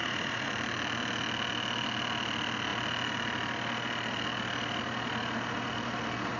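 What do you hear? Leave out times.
Milling machine running steadily, its cutter facing the warped base flange of a Tillotson Model A Ford carburetor to bring it flat.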